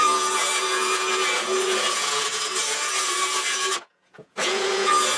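Cordless circular saw running steadily as its blade cuts through a plywood sheet to cut out a window opening. The sound drops out completely for about half a second about three and a half seconds in, then the saw runs on.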